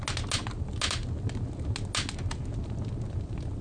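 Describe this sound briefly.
Burning firewood crackling: irregular sharp pops and snaps, some much louder than others, over a low steady rumble.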